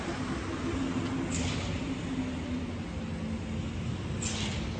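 Road traffic close by: a vehicle engine running with a steady low rumble and hum, with two short hissing swishes, about one and a half seconds in and again near the end.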